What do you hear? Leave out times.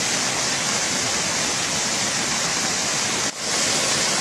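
Flash-flood water rushing over rocks in swollen rapids.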